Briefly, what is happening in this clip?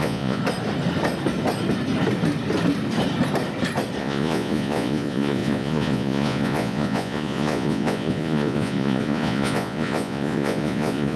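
Passenger coaches of a steam-hauled train rolling past, a steady rumble with quick, irregular clickety-clack from the wheels running over rail joints and pointwork.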